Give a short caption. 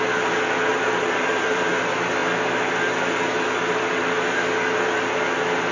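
Electric rotary sander running steadily with a constant motor whine, its sanding disc working across the surface of a surfboard.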